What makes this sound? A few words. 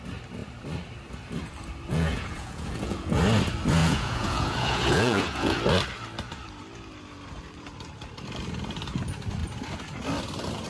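motorcycle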